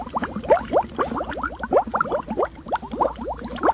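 A person gulping down a glass of orange juice close to the microphone: loud, rapid gurgling swallows, about six or seven a second, stopping just before the end.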